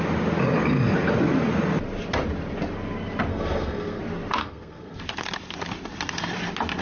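Sharp plastic clicks and knocks from a top-loading washing machine's lid and detergent drawer being opened and handled. The loudest click comes about four and a half seconds in, with a run of smaller clicks near the end.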